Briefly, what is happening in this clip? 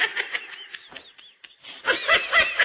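Laughter.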